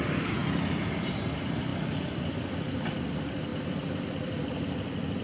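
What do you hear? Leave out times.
Road traffic: motor vehicle engines running steadily, swelling louder several times as vehicles pass by.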